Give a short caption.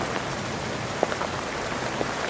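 Steady rain falling, an even hiss with scattered small drips ticking through it.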